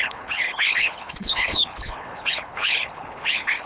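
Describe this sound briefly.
A flock of European starlings calling while they feed: a near-continuous run of short harsh squawks and chatters.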